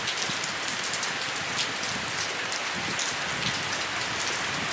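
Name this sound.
rain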